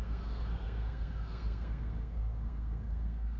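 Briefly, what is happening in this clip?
Steady low rumble of wind buffeting the microphone, with a faint hum underneath.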